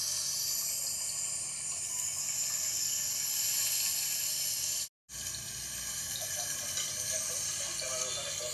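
Salmon fillets and vegetable pieces sizzling in coconut oil on a hot electric grill pan, a steady hiss that cuts out for a moment about four and a half seconds in.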